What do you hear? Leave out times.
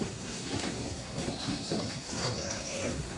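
Stockholm Metro C6 subway car running into a station: wheels squealing and clattering over the rails, with knocks and rattles of the car body.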